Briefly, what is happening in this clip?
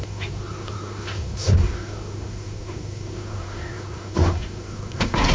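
Hot air balloon's propane burner firing in blasts.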